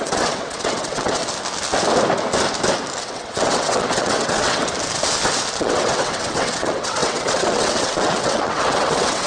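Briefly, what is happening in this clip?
Weco Laser fountain battery burning: after a quiet start, it bursts into a loud, continuous dense crackling and hissing of sparks, thick with rapid pops.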